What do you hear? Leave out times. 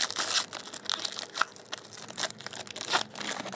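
Foil trading-card pack wrapper being torn open and crinkled by hand.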